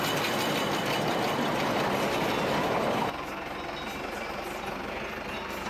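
Sipma Z279/1 round baler at work behind a Zetor 6245 diesel tractor: the pickup and rotor taking in grass make a loud, dense clatter with fast fine ticking. About three seconds in, the sound cuts to the tractor's engine running steadily and more quietly, heard from inside the cab.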